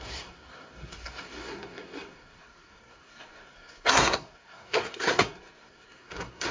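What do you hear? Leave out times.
Irregular knocks and clatter of metal pieces being moved and sorted by hand, a rummage for a piece of tool steel.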